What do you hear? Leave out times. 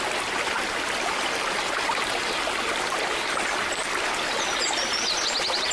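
Steady flowing water, like a stream, with brief high bird chirps in two spells.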